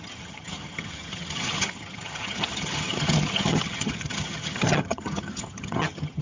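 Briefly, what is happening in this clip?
Dense leafy undergrowth rustling and crackling as a hand pushes through it close to the microphone.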